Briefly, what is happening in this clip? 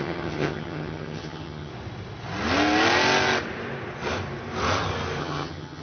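Monster truck's supercharged V8 revving hard over and over, its pitch rising and falling with the throttle.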